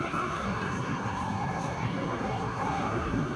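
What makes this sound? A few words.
siren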